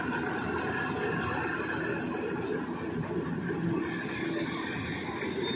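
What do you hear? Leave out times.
Lovol RG108 Plus rice combine harvester running steadily while cutting paddy: an even, dense drone of its engine and harvesting machinery.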